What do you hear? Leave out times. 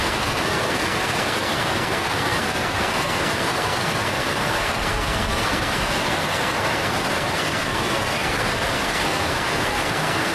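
Steady rushing of water running over rocks in a shallow stream.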